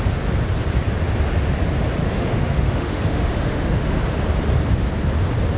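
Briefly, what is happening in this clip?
Steady wind noise on the microphone over the wash of surf.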